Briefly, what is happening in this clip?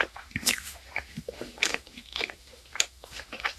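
Close-miked chewing of mugwort mammoth bread, a dense run of crunches and mouth clicks.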